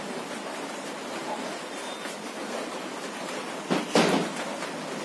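Steady background hiss of room noise, with two short, scratchy noise bursts about three and a half seconds in.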